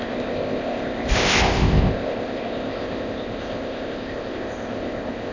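Steady murmur of a baseball stadium crowd, with a brief louder rush of noise a little under one and a half seconds in.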